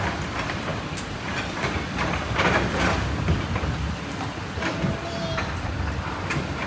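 Hydraulic excavators at work on a demolition: steady diesel engine rumble with irregular clanks, knocks and crashes of concrete and metal rubble being broken and moved, heaviest a little after two seconds in.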